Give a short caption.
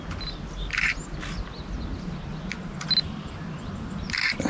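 Footsteps of a person walking through dry grass and over rocky ground, a steady run of small crackles and scuffs.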